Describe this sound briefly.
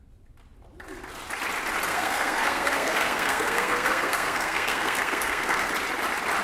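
A choir's last chord dies away, and after a short pause an audience applauds.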